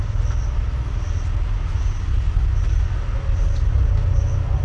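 Low, flickering rumble of wind buffeting the microphone, with a faint high chirp from an insect repeating about every three-quarters of a second.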